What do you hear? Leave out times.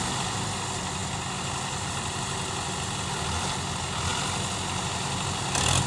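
Several tractor diesel engines running together.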